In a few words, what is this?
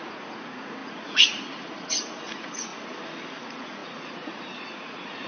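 monkey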